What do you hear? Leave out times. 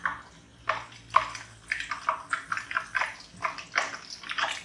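Pieces of mackerel tuna frying in hot oil in a wok, crackling and spitting.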